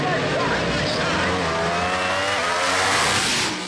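Two drag race cars launching from the starting line at full throttle, their engines climbing in pitch as they accelerate away down the track. The sound fades out near the end.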